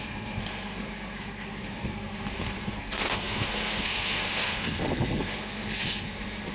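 A person jumps off a boat into the sea with a sharp splash a little over two and a half seconds in, followed by about a second and a half of hissing spray. Under it runs the steady hum of the boat's engine.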